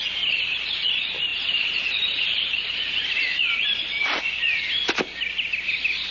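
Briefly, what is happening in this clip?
Small birds chirping and singing continuously in many short high calls.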